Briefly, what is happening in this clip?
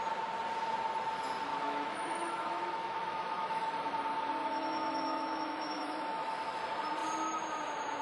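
Steady machinery rumble and hiss on a ship's vehicle deck.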